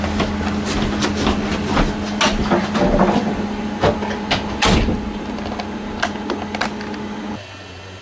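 A few sharp clicks and knocks over a steady low hum, the loudest knock about five seconds in. The hum cuts off near the end.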